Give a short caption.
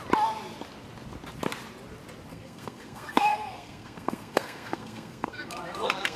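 Tennis match on a hard court: sharp hits of racquet on ball and footsteps, with short voices among them.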